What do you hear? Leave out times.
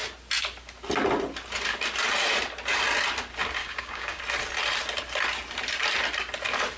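Paper mailing envelope being torn open and its contents rustled by hand, in repeated crinkling, tearing bursts.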